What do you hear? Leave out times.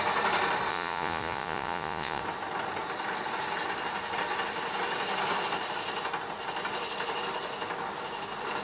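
Small electric wood lathe running while a hand chisel cuts a spinning wooden handle blank: a steady scraping rasp over the motor's hum.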